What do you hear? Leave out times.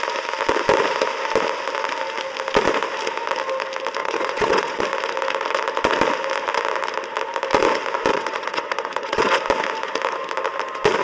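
Aerial fireworks going off in rapid, irregular succession.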